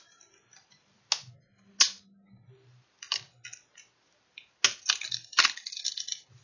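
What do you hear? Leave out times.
Plastic snap-in clips of a laptop screen bezel cracking and clicking free as the bezel is pried off the lid by hand.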